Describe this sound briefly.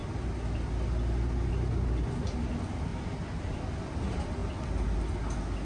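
Inside a 2020 New Flyer XN35 CNG transit bus under way: the Cummins Westport L9N engine's steady low rumble mixed with road noise, heard from the passenger cabin near the front.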